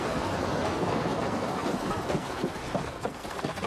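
Steady rushing of sea water, surf washing in on a shore. In the second half it is joined by a few short splashes, as hooves wade through shallow water.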